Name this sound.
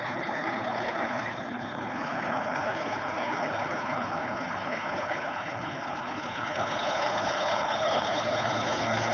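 truck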